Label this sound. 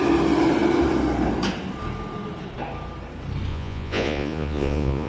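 backhoe loader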